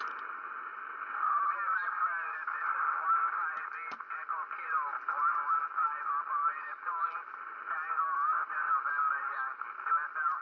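A distant station's voice coming through a Yaesu FT-840 HF transceiver, thin and narrow, over a steady hiss of static. It is the other station answering the request to repeat its call sign.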